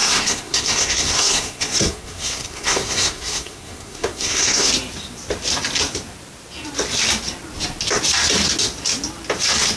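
Foil wrapper of a block of cream cheese crinkling and rustling in short, irregular bursts as it is handled and unwrapped.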